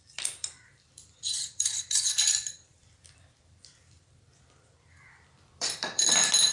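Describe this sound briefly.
Scattered metallic clinks and scrapes from a small rusty metal camera part being handled and scraped clean on a concrete workbench.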